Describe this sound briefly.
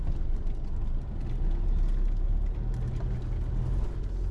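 4x4 vehicle driving, with a steady low engine and road rumble and scattered knocks and rattles.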